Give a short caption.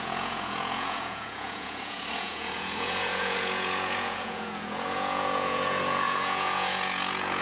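CFMoto 500A 4x4 ATV's single-cylinder engine revving up and down as the quad is driven in circles through deep snow.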